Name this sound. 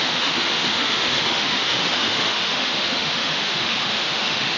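stream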